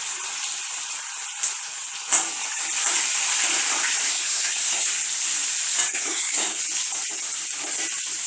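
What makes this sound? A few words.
frying oil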